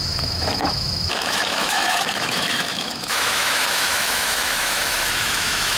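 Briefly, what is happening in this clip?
Crickets trilling steadily.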